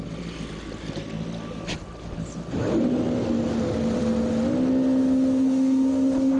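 Yamaha VX110 WaveRunner's four-stroke engine running at low speed, then the throttle opens about two and a half seconds in: the engine note jumps louder and rises in pitch, steps up once more a couple of seconds later, and holds steady at speed. The tune-up has it running well.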